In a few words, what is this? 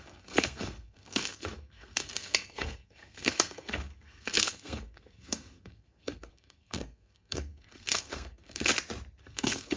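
slime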